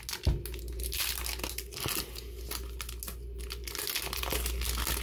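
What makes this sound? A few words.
foil wrapper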